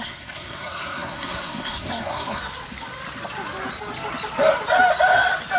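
Flock of chickens and Muscovy ducks feeding: steady clucking and small calls, with a louder run of calls about four and a half seconds in and a call falling in pitch near the end.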